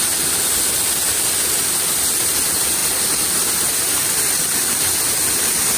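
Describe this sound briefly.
Small waterfall cascading down a rock face into a pool: a steady, even rush of falling water.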